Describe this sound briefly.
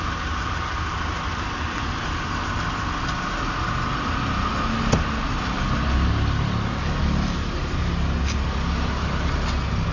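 2016 Dodge Grand Caravan's 3.6-litre V6 idling steadily, heard from outside the van.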